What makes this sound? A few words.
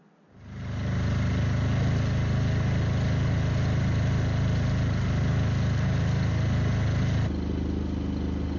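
outboard motor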